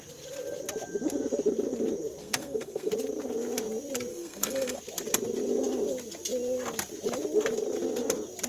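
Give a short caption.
Brown male domestic pigeon cooing over and over, a near-continuous run of rising-and-falling coos: a cock pigeon calling to his hen.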